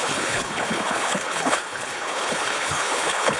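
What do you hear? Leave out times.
River water rushing and splashing around a kayak's bow as it runs a shallow riffle, with irregular slaps and splashes against the hull.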